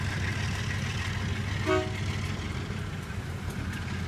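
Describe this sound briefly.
GE B23-7 diesel-electric locomotive's engine rumbling steadily as it pulls a string of boxcars, with the steady rumble and clatter of the freight cars rolling past.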